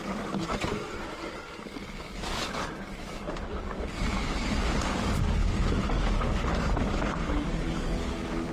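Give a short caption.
Mountain bike riding down a rough dirt trail: tyre noise on the ground, with rattling and sharp knocks from the bike over bumps.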